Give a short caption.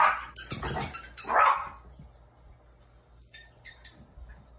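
Jack Russell terrier barking.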